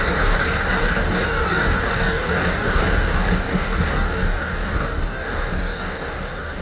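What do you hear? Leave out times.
BMW F650GS motorcycle cruising at motorway speed.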